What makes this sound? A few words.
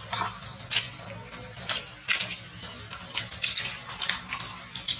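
monkey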